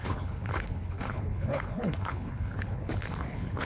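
Footsteps on a gravel path, about two steps a second.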